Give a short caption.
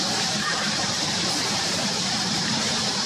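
Steady high-pitched hiss of outdoor ambience.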